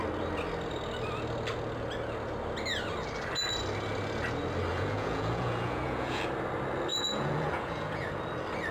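Rose-ringed parakeet giving short, sharp squawks: one about three and a half seconds in and a quick double about seven seconds in. A few faint falling whistles and a steady low traffic hum run behind.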